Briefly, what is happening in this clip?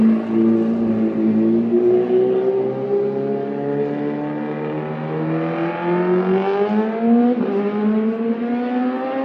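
Racing motorcycle engine running at high revs.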